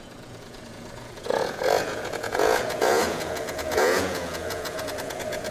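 Two-stroke Derbi GP1 scooter engine idling, blipped in a few short revs between about one and a half and four seconds in, then settling back to idle. Its exhaust is leaking at a cracked weld.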